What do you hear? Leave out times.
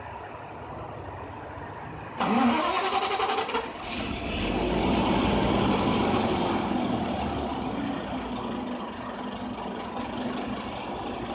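Daewoo BS106 city bus engine being started.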